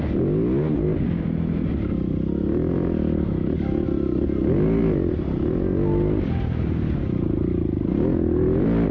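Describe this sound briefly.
A TM Racing EN 300 Fi fuel-injected four-stroke single-cylinder enduro bike's engine, ridden hard on a dirt track.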